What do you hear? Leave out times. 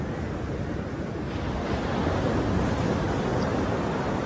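Sea waves breaking and washing up a sandy beach, with wind buffeting the microphone.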